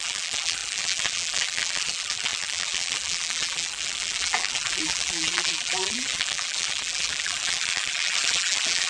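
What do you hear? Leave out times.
Fried rice sizzling in a wok while a spatula stirs and scrapes it, with a couple of sharp knocks of the spatula on the pan.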